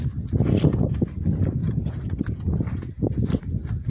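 Footsteps crunching on stony dirt ground, irregular knocks over a steady low rumble of wind on the phone's microphone.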